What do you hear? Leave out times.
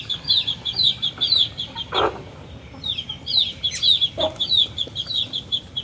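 Backyard chickens feeding.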